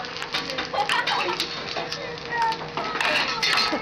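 Metal utensils clinking and tapping on a hibachi steel griddle in quick, irregular clicks, over the chatter of diners.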